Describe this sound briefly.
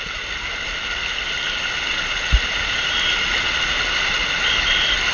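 Water running down the top of a water slide: a steady rushing hiss that grows gradually louder.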